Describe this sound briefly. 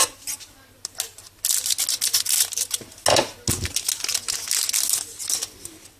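Hands taking a hockey card pack out of its cardboard box and opening it.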